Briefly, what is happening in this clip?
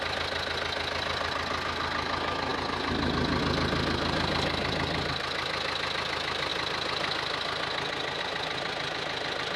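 Belarus T-40A tractor's air-cooled four-cylinder D-144 diesel idling steadily while it warms up.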